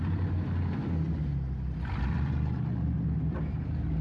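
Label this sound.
truck engine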